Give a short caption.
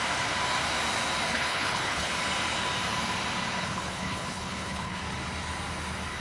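Airbus A320-family airliner jet engines running steadily on the ground.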